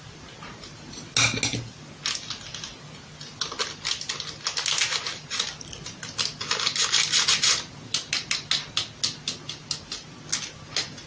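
Hands adding baking powder to flour in a metal bowl and sifting it: a sharp click about one and a half seconds in, then runs of short scratchy rustling strokes and light ticks.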